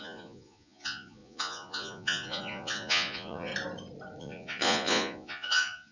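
A spoon clinking and scraping against a cooking pan in irregular strokes as a thick amla laddu mixture is stirred and ghee is added. The loudest strokes come about four and a half seconds in.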